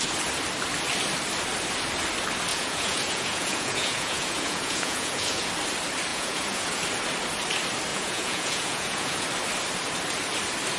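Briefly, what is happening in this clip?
Steady rain: a dense, even hiss with scattered louder single drops landing close by.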